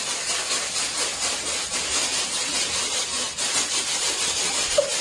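Steady, loud hissing noise with no clear pitch, with one short squeak about four and a half seconds in; it cuts off suddenly at the end.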